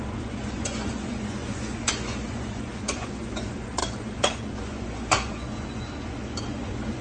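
Metal spoon stirring chicken feet in a skillet, clinking against the pan about nine times at uneven intervals, over a steady sizzle of frying.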